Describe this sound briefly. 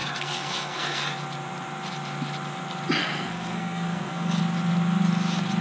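Brush rubbing and scraping on wet, painted canvas as it is worked smooth, over a steady faint hum.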